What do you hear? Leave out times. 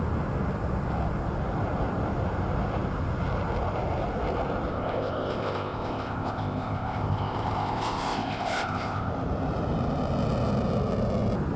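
F-16 fighter jet engines at takeoff power. First comes a high whine and hiss that slowly fades as one jet climbs away.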